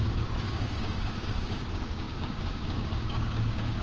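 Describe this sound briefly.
1984 Hurst/Olds Cutlass's 307 cubic-inch V8 idling steadily with a low, even rumble.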